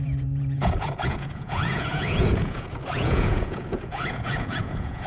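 6S Traxxas Sledge RC monster truck driving off across grass. Its brushless motor and gear drivetrain whine up in pitch several times under throttle, over a rough noise of tyres and chassis. A steady electric hum is heard before it pulls away, about half a second in, and again near the end.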